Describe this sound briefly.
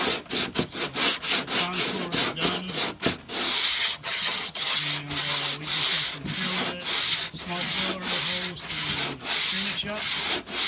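Hand sanding with a wooden sanding block and coarse 60-grit sandpaper on a fibreglass-and-epoxy wing repair patch: quick back-and-forth rasping strokes, rough-sanding the filled patch down to the wing's contour.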